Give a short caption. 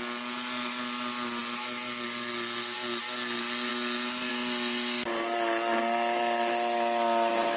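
Electric jigsaw running as it cuts a curve through pine boards, its motor whine shifting in pitch with the load.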